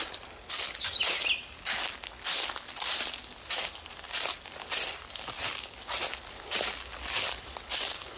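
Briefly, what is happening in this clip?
Footsteps crunching through dry leaf litter at a steady walking pace, with leaves rustling underfoot.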